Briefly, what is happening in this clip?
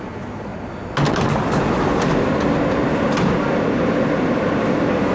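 NYC subway train standing at an elevated platform with its doors open.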